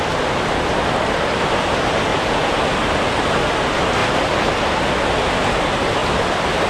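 Steady rush of a waterfall: an even wash of falling water that does not change.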